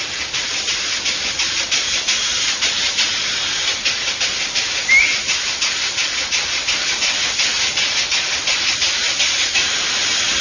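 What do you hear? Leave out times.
Miniature narrow-gauge steam locomotive hissing steadily as steam blows from its open cylinder drain cocks while it is being readied for service. The hiss grows louder as the engine creeps closer.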